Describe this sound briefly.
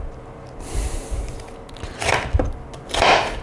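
Chef's knife slicing an orange bell pepper on a cutting board: about four sharp knocks of the blade against the board, spaced unevenly.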